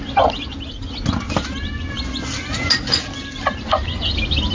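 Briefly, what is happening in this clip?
A hen and her chicks calling.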